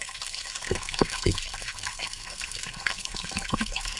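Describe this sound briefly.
Muffled water sounds picked up by a camera held underwater.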